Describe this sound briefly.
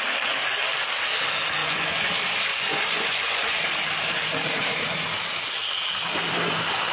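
OO gauge model steam locomotives and coaches running on the track: the steady whir of the electric motor and gears with wheel noise from the rails.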